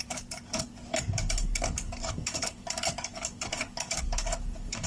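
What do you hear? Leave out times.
Quick, irregular small clicks and ticks of screws being turned out by hand from the metal bracket of a GeForce GTX 280 graphics card, with a few soft low knocks of the card being handled against the bench.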